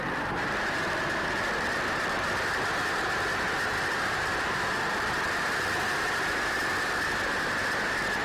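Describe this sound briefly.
The B-25 Mitchell's two Wright R-2600 radial engines running steadily, heard from inside the fuselage as loud, unchanging engine noise with a strong steady high hum.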